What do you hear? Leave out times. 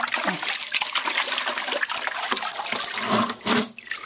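Salted cod being swished and rinsed by hand in a bucket of water to wash the salt off.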